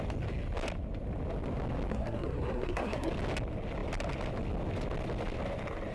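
Mountain bike riding fast down a dirt trail: heavy wind buffeting on the camera microphone over tyre rumble, with a few sharp knocks as the bike rattles over bumps. It dies down near the end.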